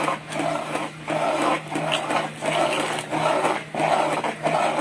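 Ladle stirring a pot of thick, cooking rice-flour batter in steady strokes, a wet swish a little over once a second, over a steady low hum. The batter is kept stirred without pause as it cooks so it thickens evenly for rice vathal.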